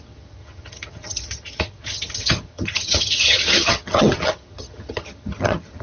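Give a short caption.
Fingers picking at and peeling packing tape on a cardboard box: faint, scattered scratches and taps.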